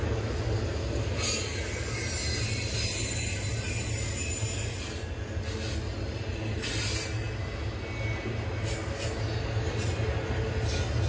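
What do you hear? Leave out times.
Double-stack intermodal well cars of a Norfolk Southern freight train rolling past, a steady low rumble of steel wheels on rail. Brief high-pitched squeals from the wheels come through a few times.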